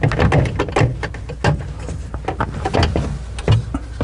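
Plastic clicks and knocks of a refrigerator water filter housing being lifted and worked off its mounting hooks, a quick run of sharp clicks at first, then a few single knocks.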